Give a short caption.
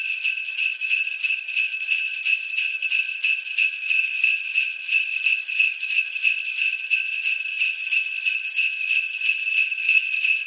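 Sleigh bells shaken in a steady rhythm, a bright jingling with no other instrument.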